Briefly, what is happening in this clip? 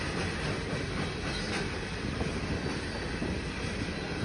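Freight train of hopper cars rolling past close by: a steady heavy rumble and clatter of steel wheels on the rails.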